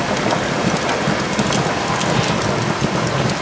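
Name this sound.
wood fire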